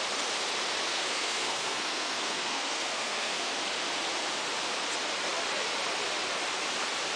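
Triberg waterfall's cascade of water rushing down the rocks: a loud, steady, even hiss of falling water that does not let up.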